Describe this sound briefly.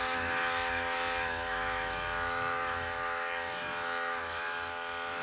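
Wahl Bravura Lithium cordless pet clipper running steadily as it shaves matted, pelted fur from a long-haired cat's belly.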